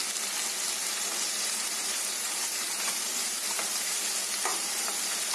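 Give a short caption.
Chopped onions sizzling steadily in hot oil with whole spices in a kadai. A metal spatula stirring them scrapes or taps the pan now and then.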